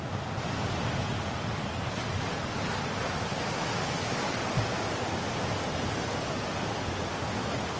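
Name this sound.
ocean waves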